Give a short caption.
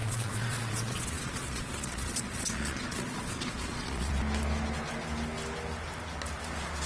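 Guinea pigs crunching raw carrot.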